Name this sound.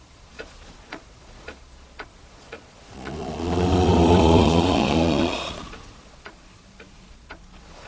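ticking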